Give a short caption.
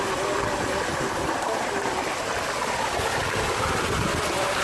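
Water running steadily through a narrow muddy ditch channel, a constant trickling rush.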